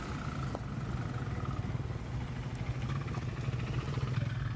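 A motor vehicle's engine running with a steady low drone.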